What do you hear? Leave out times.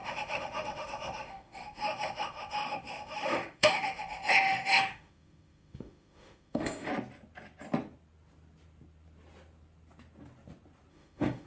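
A flat steel hand tool is rubbed in quick back-and-forth strokes over the cast-iron block of a McCormick Deering type M engine, filing and scraping the metal.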